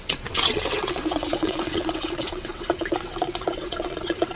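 Coconut water pouring from a freshly opened green coconut into a plastic pitcher: a steady liquid stream with a low ringing tone.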